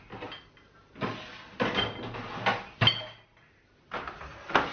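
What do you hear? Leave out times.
Jars and bottles being set back onto fridge shelves: clinks and knocks in three clusters.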